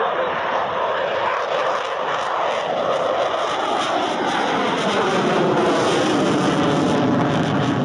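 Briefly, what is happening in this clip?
F/A-18F Super Hornet's twin turbofan jet engines at full power on takeoff and climb-out, most likely in afterburner.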